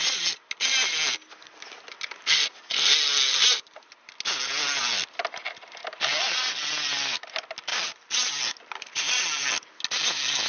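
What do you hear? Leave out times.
Light clicks and knocks of bolts and parts being handled.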